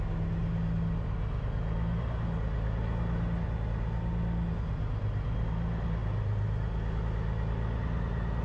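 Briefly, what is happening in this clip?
Caterpillar C15 diesel of a 2006 Peterbilt 379 running at low revs, heard from inside the cab, its note rising and falling with the throttle as the truck creeps through a tight turn.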